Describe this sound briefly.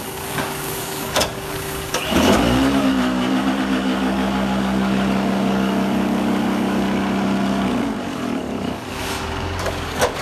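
Menegotti MBP 4.0 concrete paver block machine running through a moulding cycle: a steady mechanical hum with occasional sharp clanks.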